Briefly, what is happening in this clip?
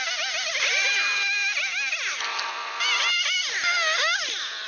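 Two-stroke petrol chainsaw cutting through walnut branches and logs. The engine revs up and drops back again and again as it is throttled into each cut, with short spells of steadier lower running between cuts.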